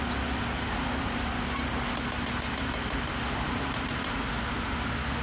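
A power hammer drawing down the bevels of a red-hot chef's knife blade. A steady machine hum runs throughout. About two seconds in, the ram starts striking the steel in quick runs of about five or six blows a second, with a short pause, then another fast run near the end.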